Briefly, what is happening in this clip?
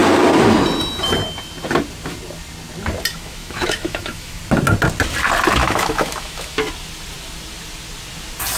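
Electric blender grinding peeled garlic in a stainless steel jar.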